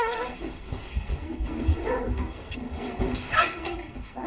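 Cavalier King Charles Spaniel puppies whining and yipping as they play. A falling whine comes right at the start and a high yip about three and a half seconds in, over low bumps and knocks.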